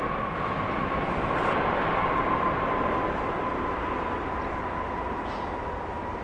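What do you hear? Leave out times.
Jet engine noise from a Boeing 747-8's four GEnx turbofans as the aircraft passes, a steady roar that slowly swells and shifts.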